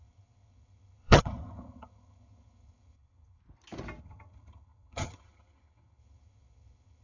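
A single loud shot from a 12-bore over-and-under shotgun about one and a half seconds in, dying away over most of a second. Later come a brief softer jumble of sound around four seconds and a short, quieter sharp crack just after five seconds.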